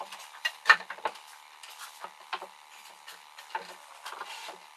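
Scattered light wooden knocks and clicks of pine boards being handled and set in place around a wooden tabletop, with one sharper knock about a second in.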